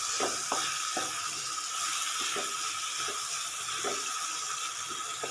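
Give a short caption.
Tomatoes, onions and capsicum sizzling in oil in a nonstick pan while a spatula stirs them, with frequent short scrapes and taps of the spatula against the pan.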